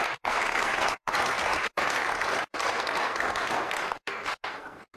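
Small audience applauding, the clapping dying away about four to five seconds in. The audio cuts out completely for brief moments several times.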